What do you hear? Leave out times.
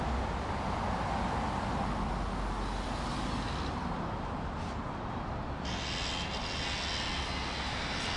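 City street ambience dominated by road traffic running past steadily.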